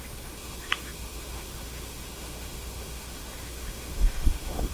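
Steady low electrical mains hum, with a faint click about a second in and a couple of low thuds about four seconds in.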